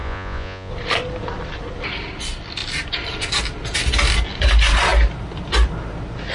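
Hands pressing and sliding over a depron foam wing on a wooden table: foam rubbing and scraping with scattered clicks. In the second half there is a cluster of louder knocks and thumps as the wing is lifted and handled.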